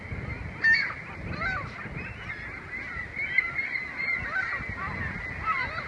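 A large flock of gulls calling: many short, overlapping cries, some rising and some falling in pitch, heard without a break.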